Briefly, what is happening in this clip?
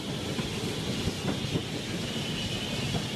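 BR Standard Class 4 2-6-0 steam locomotive 76084 under way, heard from its cab: wheels clattering over rail joints amid a constant rattling and knocking of the footplate.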